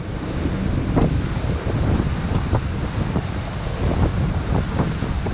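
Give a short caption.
Wind buffeting the microphone on a motorboat under way, over rushing water and the boat's engine.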